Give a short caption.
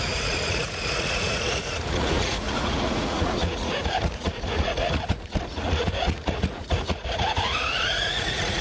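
Electric drive motor of an HSP Brontosaurus RC monster truck, heard from onboard, whining and rising and falling in pitch as the truck speeds up and slows while ploughing through deep wet snow, over a steady rush of noise.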